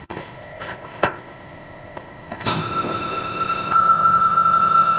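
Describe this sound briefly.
A few light clicks.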